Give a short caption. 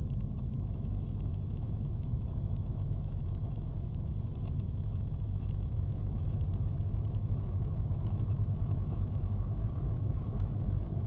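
Cessna 310 twin piston engines heard from inside the cabin, a steady low drone.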